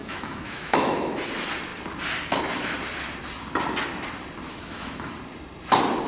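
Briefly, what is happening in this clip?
Tennis rally.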